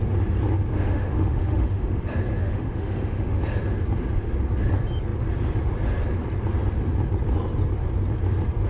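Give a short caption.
Road bike climbing at a steady pace: low wind rumble on the action camera's microphone over tyre hiss on tarmac.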